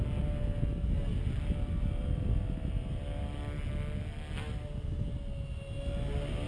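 Gaui EP200 small electric RC helicopter in flight: its motor and rotors give a steady pitched whine that wavers gently in pitch as it manoeuvres. A low, gusty rumble of wind on the microphone lies beneath it.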